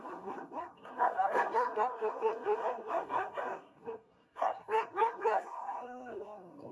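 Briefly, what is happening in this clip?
Street dogs barking and howling in loud bouts separated by short lulls.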